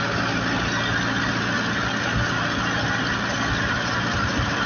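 Tractor's diesel engine running steadily under way, heard from on board as it drives along a road.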